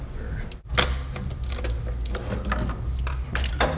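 Plastic engine air-intake resonator being pulled loose and lifted off the throttle body: a run of clicks, knocks and rattles of hard plastic, with a sharp knock about a second in, over a steady low hum.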